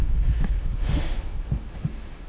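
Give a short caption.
A hiker breathing hard after a steep climb, with about six heavy, hissing breaths.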